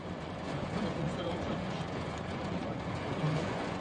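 Steady rushing noise of a heavy storm, wind and driving rain, blended with a running vehicle engine, with faint voices underneath.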